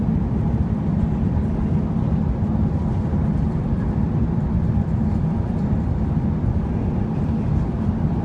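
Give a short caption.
Airbus A380 on its landing rollout, heard from inside the cabin: a loud, steady low rumble of the airliner rolling down the runway on its landing gear, spoilers deployed as it slows.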